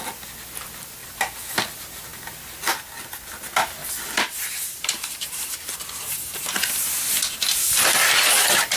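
A cardboard game box being handled and worked open: scattered light clicks and taps, then a louder scraping rustle lasting about a second and a half near the end.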